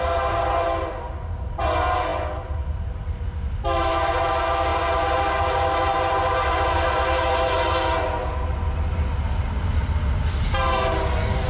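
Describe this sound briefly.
Diesel freight locomotive's air horn sounding at a grade crossing.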